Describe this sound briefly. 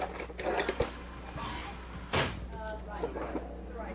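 Hands rummaging among items on a table while searching for a spoon: soft handling noises with a few sharp clicks and knocks, and faint voices murmuring.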